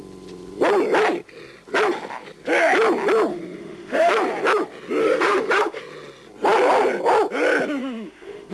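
Chained white dog barking repeatedly, in quick runs of two or three barks.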